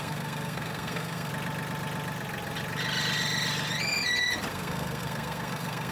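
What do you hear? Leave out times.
Tractor engine running steadily at a low speed.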